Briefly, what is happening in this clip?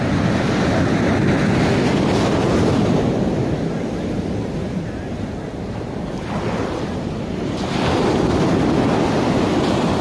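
Small waves breaking and washing up onto a sandy beach.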